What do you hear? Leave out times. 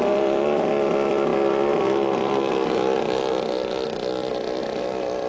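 Racing speedboat's BT9 two-ring class engine running at high revs, its pitch wavering as the boat speeds over the water.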